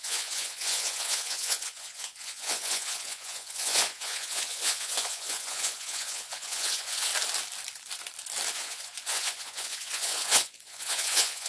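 Plastic kit packaging crinkling and rustling as it is handled, with small irregular clicks. It stops briefly near the end.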